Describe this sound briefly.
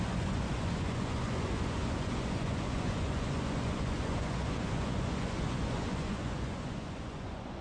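Waterfall: a steady rush of falling water with no break.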